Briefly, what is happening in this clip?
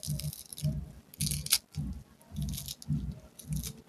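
Kitchen knife chopping fresh leafy herbs on a ceramic plate.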